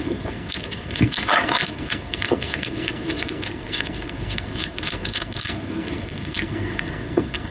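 Small metal tool working in the bottom of an Abus 72/40 padlock: scattered light metallic clicks and scrapes, with a few louder ones about one and a half seconds in and again past five seconds.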